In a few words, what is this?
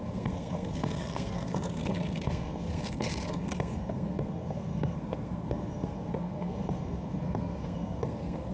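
soccer ball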